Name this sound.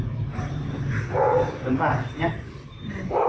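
dog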